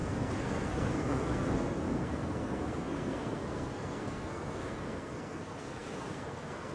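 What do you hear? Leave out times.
Ocean surf.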